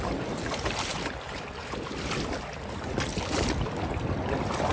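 Wind buffeting the microphone outdoors: a low, uneven noise that rises and falls, easing off for a moment between about one and three seconds in.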